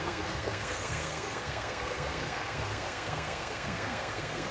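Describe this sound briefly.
Water of a shallow rocky river running steadily, an even rush of flowing water.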